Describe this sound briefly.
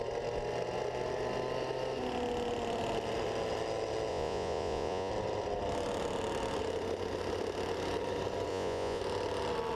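Small two-stroke engine of a gas stand-up scooter (Go-Ped) running while being ridden, its pitch wavering up and down with the throttle.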